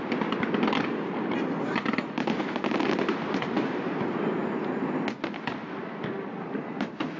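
Fireworks display: a dense, continuous barrage of rapid bangs and crackling shells, thinning out to scattered single reports about five seconds in.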